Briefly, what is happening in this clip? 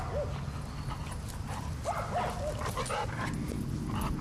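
Excited dogs whining and yipping during a game of fetch.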